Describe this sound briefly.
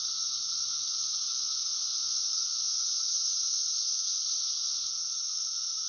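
Cicadas singing in chorus.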